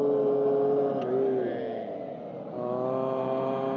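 Voices singing two long held notes: the first lasts about a second and a half and dips at its end, and the second starts about three seconds in.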